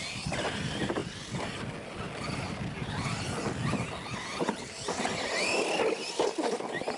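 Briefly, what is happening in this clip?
Two Losi LMT radio-controlled monster trucks racing, their brushless electric motors whining and rising and falling in pitch as they accelerate, jump and land.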